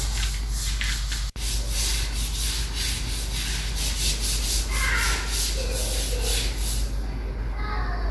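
Plastic jug rubbing and scraping against the rim of a tin while thick yogurt is poured from it, a soft, steady rustling scrape over a low hum.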